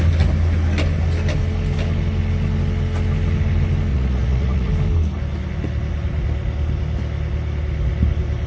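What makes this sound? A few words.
excavator engine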